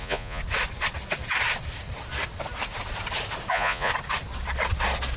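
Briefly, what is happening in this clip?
Coconut husks being pried and torn off on a husking spike: irregular crunching and ripping of the dry fibrous husk, in quick uneven strokes.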